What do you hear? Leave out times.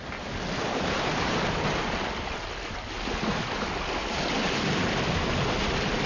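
Water rushing and splashing along the hull of a Westsail 32 sailboat under sail, its bow wave surging, with wind buffeting the microphone.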